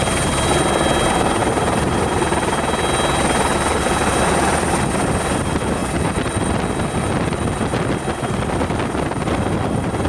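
Helicopter heard from inside the cabin in flight: steady engine and rotor noise with a thin, steady high whine over it.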